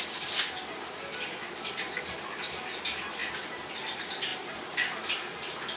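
Water running steadily from a kitchen tap, with a few light clicks.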